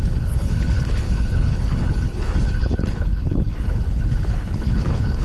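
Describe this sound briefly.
Mountain bike rolling fast down a dirt trail: wind buffeting the camera microphone in a constant low rumble, with tyre crunch on dirt and the bike rattling over rough ground, and now and then a sharper knock or clatter.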